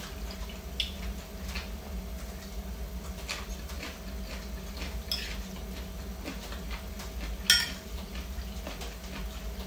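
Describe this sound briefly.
Spoon and fork clinking now and then against a ceramic bowl and plate while eating, a few sharp clinks standing out, over a steady low hum.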